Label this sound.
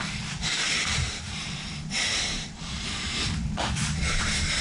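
breathing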